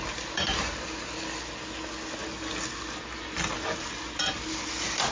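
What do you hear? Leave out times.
A utensil knocking and scraping against a stainless-steel pot while stirring spaghetti in sauce over a faint steady sizzle.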